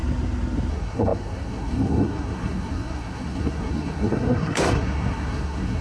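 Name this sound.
car engine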